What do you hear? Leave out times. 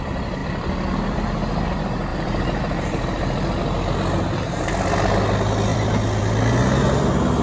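MAN TGS 8x8 trial truck's diesel engine working hard off-road, its pitch rising and falling as it is revved through the section.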